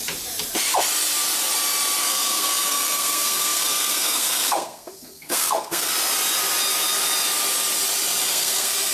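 Air-powered ratchet or similar workshop power tool running steadily in two long stretches of about four and five seconds, with a short stop and a brief blip about halfway through.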